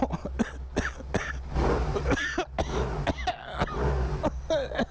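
BMW R1100S's boxer twin engine idling steadily, now running after a spark plug change on a bike that would not start. Over it a person coughs in short, irregular bursts.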